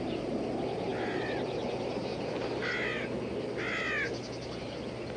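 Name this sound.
crow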